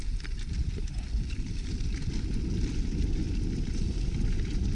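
Strong wind buffeting an action camera's microphone: a loud, steady, low rumble. Scattered light clicks from the bicycle riding over frozen snow sit under it.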